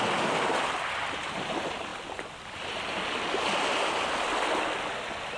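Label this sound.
surf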